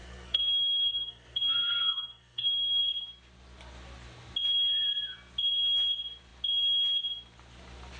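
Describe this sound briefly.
Smoke alarm sounding its evacuation pattern: three loud, high, steady beeps.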